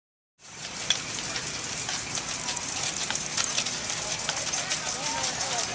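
A team of draft horses drawing a wagon over gravel: a steady crunching with many scattered clicks from hooves and wheels, with people talking in the background. It starts suddenly about half a second in.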